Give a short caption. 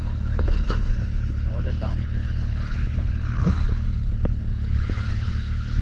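Can-Am Maverick X3's three-cylinder engine idling steadily, with a KTM motocross bike revving in the distance.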